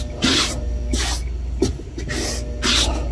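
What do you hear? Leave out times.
Sticky lint roller rolled back and forth over a cotton T-shirt, its adhesive sheet crackling as it pulls off the fabric in short, irregular strokes.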